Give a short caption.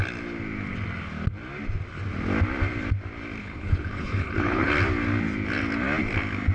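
Honda CRF250R's single-cylinder four-stroke engine being ridden hard, its revs climbing and dropping back over and over through the ride. Wind rushes over the microphone, with short knocks and clatter from the bike over the bumps.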